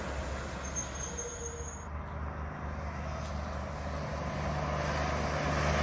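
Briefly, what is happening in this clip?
Heavy semi trucks pass one after another, their diesel engines and tyres swelling and fading. Truck horns are sounded in short blasts.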